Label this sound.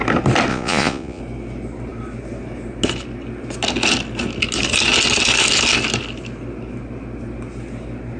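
kitchenware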